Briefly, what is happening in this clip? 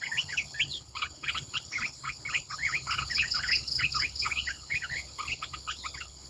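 Olive-winged bulbuls calling: a dense run of rapid chattering chirps.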